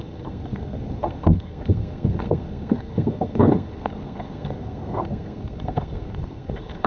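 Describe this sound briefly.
A monofilament gill net being hauled by hand into a small boat.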